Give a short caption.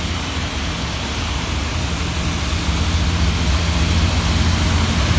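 Class 37 diesel locomotives.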